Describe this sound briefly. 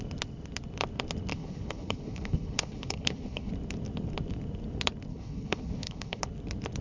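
Wood fire crackling: frequent, irregular sharp pops and snaps over a steady low rumble.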